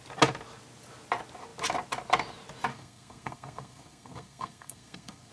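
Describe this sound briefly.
Plastic pry tool working along the edge of an ASUS Vivobook A513EA laptop's plastic base, with irregular light clicks, taps and small snaps as the base's retaining clips are worked loose.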